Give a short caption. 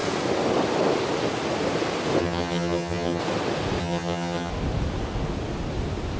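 Baltic Sea surf washing onto a wide sandy beach, with wind gusting across the microphone.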